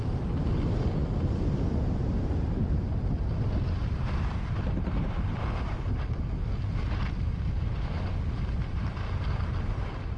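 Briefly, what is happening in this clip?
Strong wind buffeting the microphone, with the steady rushing hiss of skis sliding over snow.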